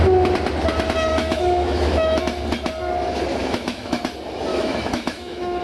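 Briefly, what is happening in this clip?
Air horn of CFR GM diesel locomotive 64-1125-5 blown as a rapid, rhythmic string of short toots, switching between a low and a high note like a played tune.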